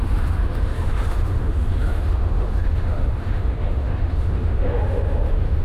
Düsseldorf, Bberkassel, under rhine bridge - düsseldorf, oberkassel, under rhine bridge
A group of young people under the bridge, steps and kicking sounds some bottles
soundmap nrw: social ambiences/ listen to the people in & outdoor topographic field recordings